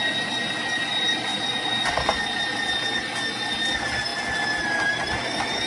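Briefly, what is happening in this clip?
Stand mixer running at full speed with a flour-milling attachment, a steady high whine, as dry mesquite pods fed into the hopper are crushed with crackling and crunching.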